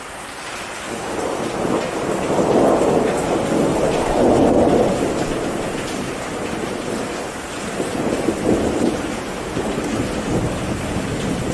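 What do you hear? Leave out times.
Steady rain falling, with thunder rumbling.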